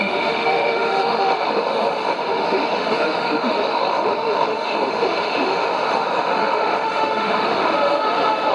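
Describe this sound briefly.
Shortwave AM broadcast heard through a Sony ICF-2001D receiver: a voice half buried in steady hiss and noise.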